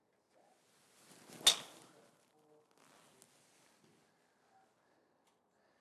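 Golf driver swung at full speed: a rising swish through the air ending in a sharp crack as the clubhead strikes the teed ball about one and a half seconds in, followed by a fading whoosh.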